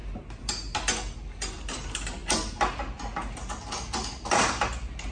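Ratchet spanner clicking in short runs as the bolts of a steel door drain channel are tightened, with one louder click about a second before the end.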